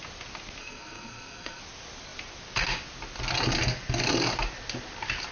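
A plastic click about two and a half seconds in, then about a second of scraping and rattling as the scoring blade of a paper trimmer is run along its rail, scoring a fold line into a circle of scrapbook paper; another click near the end.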